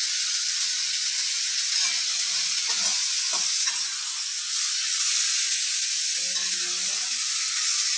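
Food sizzling steadily in hot oil in a wok while a metal spatula stirs and turns it, with a few short knocks of the spatula against the pan.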